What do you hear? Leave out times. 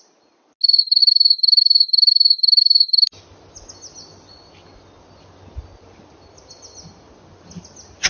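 Small knife cutting through a red onion onto a wooden chopping board.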